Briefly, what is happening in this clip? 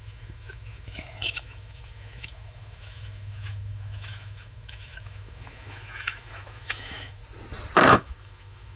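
Cardboard memory-game cards being set down and slid on a carpet: faint scattered clicks and taps.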